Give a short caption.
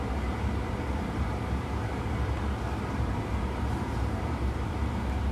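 Steady roar of a glassworks' gas-fired furnace and glory hole burner, with a few light clicks and taps.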